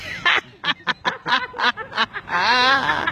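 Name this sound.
laughter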